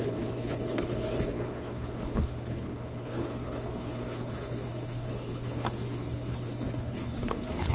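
A steady low mechanical hum holding several fixed pitches, with a few sharp clicks and knocks over it. The loudest knocks come in a quick cluster near the end.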